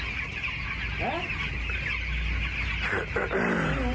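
Dense, steady peeping of a shedful of young chicks, about two weeks old, thousands calling at once as one continuous high chirping chorus.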